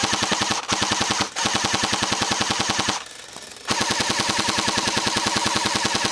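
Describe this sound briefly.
E&L AKM airsoft electric rifle firing full auto from a drum magazine, its gearbox cycling rapidly.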